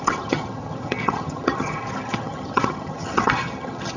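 Tennis ball being struck with a racket and bouncing on a hard court: a string of sharp pops, about seven, some in quick pairs.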